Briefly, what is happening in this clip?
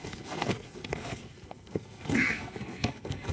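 A new cabin air filter being pushed into its plastic housing by hand: irregular knocks, clicks and scrapes.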